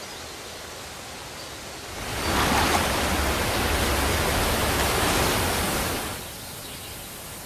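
Water of Yosemite Falls pouring down: a steady rush of noise that swells up about two seconds in, holds for about four seconds, and falls back to a lower rush near the end.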